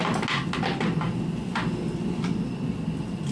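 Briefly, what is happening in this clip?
Hair flat iron being picked up and handled.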